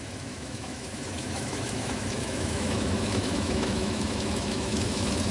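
Chopped tomatoes and fried onions sizzling in hot oil in a frying pan as they are stirred with a wooden spoon. The sizzle is steady and swells somewhat over the first couple of seconds.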